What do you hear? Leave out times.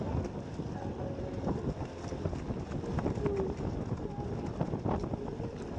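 Wind buffeting an action camera's microphone over the rush and splash of water along a surfski's hull and paddle blades as it rides a motorboat's wake.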